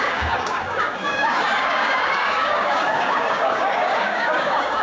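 Many voices chattering and laughing over one another in a crowd.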